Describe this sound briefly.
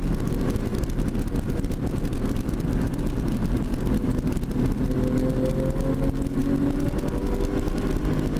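Porsche 996 Carrera 2's flat-six engine at track speed, heard from inside the cabin.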